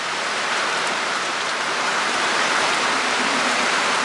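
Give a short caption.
Steady downpour from a tropical storm's outer bands, rain hissing on the ground, roofs and leaves.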